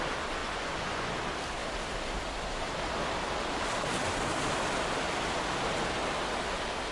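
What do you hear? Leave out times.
Ocean waves.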